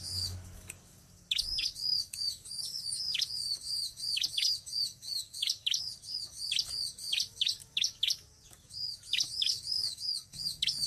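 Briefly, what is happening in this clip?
Bar-winged prinia (ciblek) singing.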